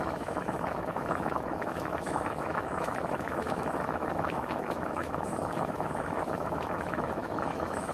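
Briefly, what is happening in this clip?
Chicken vegetable soup at a rolling boil in a pan: steady, dense bubbling with many small pops.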